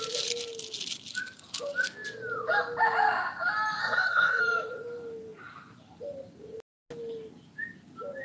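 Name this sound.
dove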